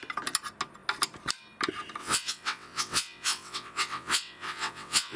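A steel wrench clicking and clinking on a front suspension bolt, a quick irregular run of sharp metallic clicks as the bolt is worked in short strokes, with a brief scrape near the end.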